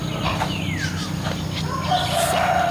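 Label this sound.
rooster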